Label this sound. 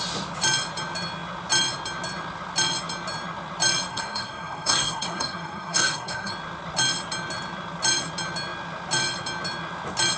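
crossing bell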